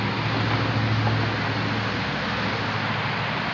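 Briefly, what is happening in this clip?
Car engine running with tyre and road noise, heard from inside the cabin as the car pulls into a parking lot.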